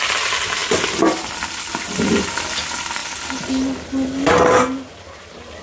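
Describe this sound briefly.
Okra and green chillies sizzling in a frying kadai while a spatula stirs and scrapes the pan.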